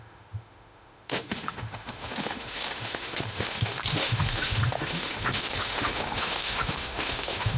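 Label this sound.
running footsteps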